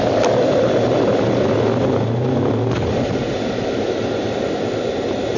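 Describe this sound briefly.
F/A-18 jet engines running steadily at high power, heard from inside the cockpit during a carrier catapult launch.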